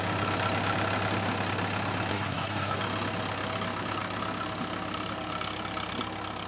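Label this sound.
tractor engine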